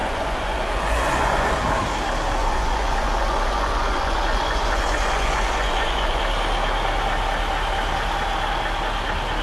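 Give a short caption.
Street ambience.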